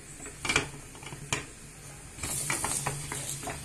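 Light metallic clicks and knocks from kitchen metalware being handled around a pressure cooker: two sharp ones under a second apart, then a run of smaller clicks over a soft hiss from about halfway.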